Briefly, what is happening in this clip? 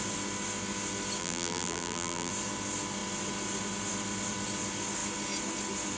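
A steady machine drone: an even hum made of several fixed tones over a high hiss, with no change in pitch or level.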